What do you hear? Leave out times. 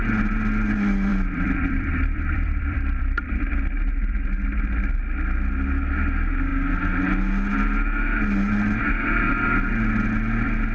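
Small two-stroke single-cylinder engine of a Yamaha PW mini motorbike running under way, its pitch rising and falling several times as the throttle opens and closes.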